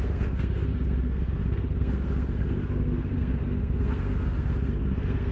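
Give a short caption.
Sport motorcycle engine heard from the rider's seat while riding.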